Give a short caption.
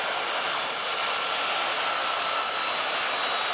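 Light turbine helicopter of the Bell 206 JetRanger type running on the ground: a steady turbine whine over a dense rush of engine and rotor noise.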